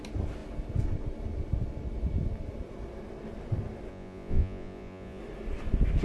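Small electric fan heater running on its higher fan speed: a steady blowing hiss with a faint motor hum. A few dull low knocks sound over it, the strongest about halfway through.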